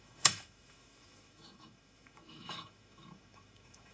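A single sharp click about half a second in from the lab power supply's rocker mains switch being pressed, followed by faint rubbing and handling sounds of a hand on the unit's front panel.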